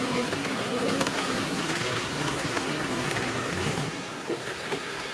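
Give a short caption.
H0-scale model train, a red-and-white SBB regional multiple unit, running along the layout's track past the microphone, giving a steady rolling rumble of wheels and motor.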